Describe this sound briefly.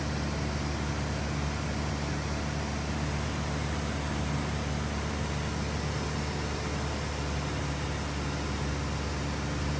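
Steady drone of a light propeller aircraft's engine heard from inside the cabin in flight, with a low, even hum.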